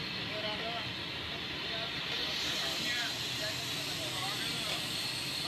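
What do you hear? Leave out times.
Steady roar of a busy roadside street stall, with the background chatter of a crowd and street traffic.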